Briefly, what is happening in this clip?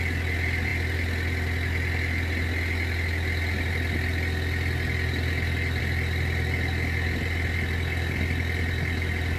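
Long-tail boat engine running steadily at cruising speed, a constant unbroken drone.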